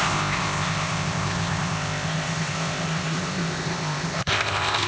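Tractor diesel engine held at high revs with a steady pitch, cutting off abruptly about four and a half seconds in, then rougher, lower engine running.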